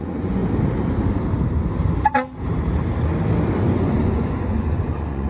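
Fire engine's diesel engine running with a steady low rumble as the truck drives past, with a short horn toot about two seconds in.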